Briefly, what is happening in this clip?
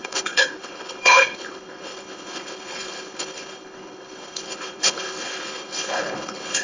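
Fork and knife clinking and scraping against a plate, with about seven sharp clicks.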